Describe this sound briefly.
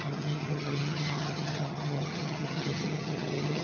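A peanut roasting and cooling line running: the conveyor drive and machinery give a steady hum.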